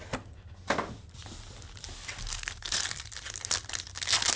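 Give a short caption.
Foil wrappers of 2022 Panini Chronicles Football hobby packs being torn open and crinkled by hand, a run of irregular rips and crumples.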